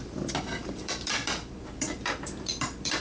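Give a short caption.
Metal cutlery clinking and scraping on plates and a bowl as people eat: a spoon scooping from a bowl and a knife and fork cutting food on a plate, in quick irregular clinks.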